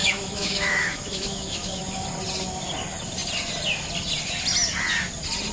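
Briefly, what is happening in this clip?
Many short bird calls and chirps, scattered and overlapping, over a steady faint rural background.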